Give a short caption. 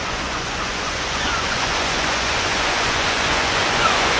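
Gentle surf washing in over a shallow sandy beach, a steady hiss that swells and ebbs in slow surges.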